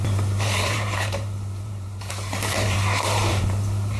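Wooden spoon folding flour into cookie dough in a bowl: a few soft scrapes and taps, busiest a little past halfway, over a steady low hum.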